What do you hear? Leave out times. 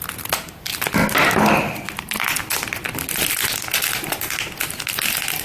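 A crinkly plastic blind-bag wrapper being crumpled and pulled open by hand.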